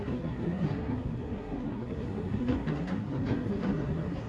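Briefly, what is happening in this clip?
Seoul Subway Line 2 train running through a tunnel: a steady, loud rumble with scattered clicks of the wheels over the track.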